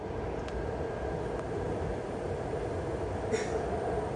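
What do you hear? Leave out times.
A train running along the track, heard from inside the car: a steady rumble of wheels and carriage.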